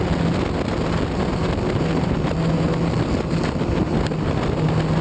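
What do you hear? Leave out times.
1968 Ginetta G16 race car's engine running hard at racing speed, heard from the open cockpit over heavy wind rush on the microphone. The engine note climbs in pitch several times as it accelerates.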